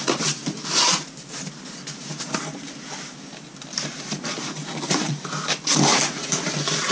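A long cardboard shipping box being handled and shifted on a tabletop: scattered knocks, rustles and scrapes of cardboard, with a sharp knock right at the start and a heavier thump about five and a half seconds in.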